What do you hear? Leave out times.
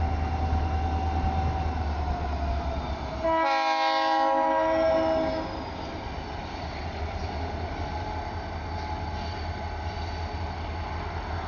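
Diesel freight locomotives running with a steady low engine drone as they haul boxcars.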